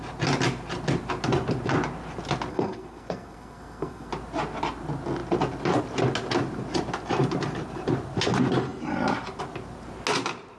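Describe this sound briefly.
A screwdriver working a safety screw in a microwave oven's sheet-metal cabinet, with irregular metallic clicks, scrapes and rattles as the casing is handled.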